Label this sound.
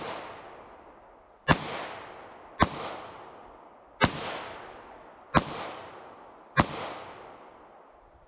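pistol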